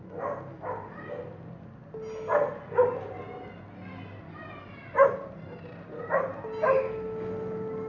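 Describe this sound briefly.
Phone ringback tone from a smartphone speaker while a call rings out.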